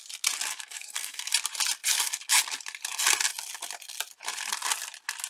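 Thin tissue paper being crinkled and torn by hands unwrapping a parcel: an irregular run of rustles and rips with no steady rhythm.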